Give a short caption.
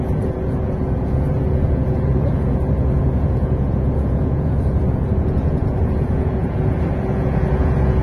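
GolAZ AKA-5225 articulated city bus driving at a steady speed. Its engine drone and road rumble are heard from inside the passenger cabin, with a steady low whine over the noise.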